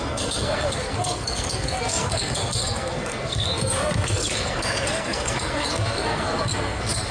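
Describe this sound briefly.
A basketball being dribbled on a hardwood gym floor during play: repeated bounces throughout, amid shouting and chatter from players and spectators echoing in a large gym.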